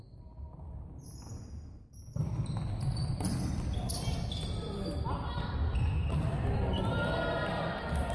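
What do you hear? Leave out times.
Futsal ball being kicked and bouncing on a hardwood sports-hall floor, with players' shouts echoing in the large hall.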